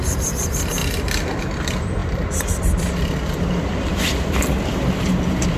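Steady low rumble of city traffic, with scattered short crunches as a cat chews dry kibble.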